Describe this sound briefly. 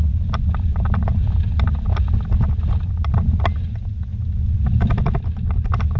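Vehicle driving slowly along a rough dirt track, heard from inside the cab: a steady low rumble with frequent short knocks and rattles as it jolts over the ruts.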